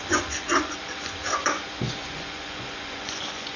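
Scissors snipping through the cardboard lid of a pulp egg box: a run of short, sharp cuts that stop about two seconds in.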